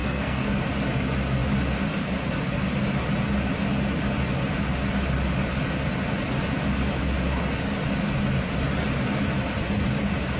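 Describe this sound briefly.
Cat purring close to the microphone.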